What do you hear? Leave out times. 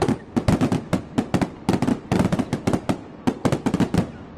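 Aerial fireworks display.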